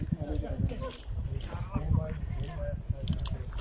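Indistinct voices of people talking in the background, over low, uneven buffeting noise on the microphone, with a few crisp clicks near the end.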